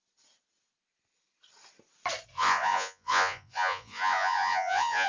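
German shepherd barking sharply about five times in quick succession, then yelping and whining in a wavering pitch. This is the dog's protective reaction to a man touching its owner.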